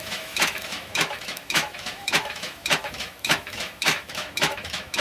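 A flat white lid waved by hand as a fan over a charcoal fire, swishing about twice a second in a steady rhythm, driving air into coals that are slow to catch.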